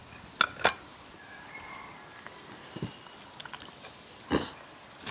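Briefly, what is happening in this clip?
Close-up eating sounds: wet chewing and lip-smacking of people eating with their hands.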